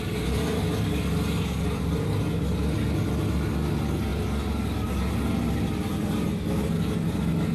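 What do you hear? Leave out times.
Turbocharged three-rotor rotary engine of a Mazda RX8 drift car idling cold.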